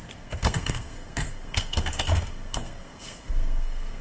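Computer keyboard being typed on, a run of separate keystrokes entering a web address. A short low rumble follows near the end.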